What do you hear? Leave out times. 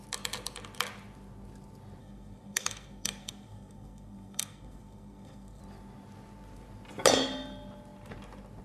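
A metal spoon scraping and tapping against a metal baking tin as shortbread dough is pressed down, giving scattered clicks and short scrapes.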